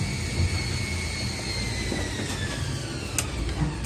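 Tokyu 8500-series electric commuter train heard from inside the car: a high motor whine holds steady, then falls in pitch as the train slows at a platform, over a constant rumble of wheels on rail. Two short sharp clicks come near the end.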